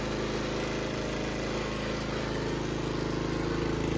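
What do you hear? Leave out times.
Suzuki engine of a 1988 Toro 20622 walk-behind lawn mower running steadily, freshly started from cold.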